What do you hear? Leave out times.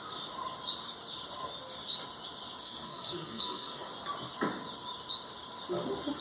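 Night-time chorus of crickets: a steady high-pitched trill.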